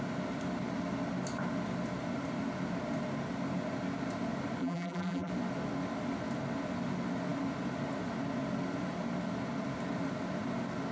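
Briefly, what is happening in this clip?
Steady mechanical hum of a running appliance or fan, with a few light clicks and taps now and then.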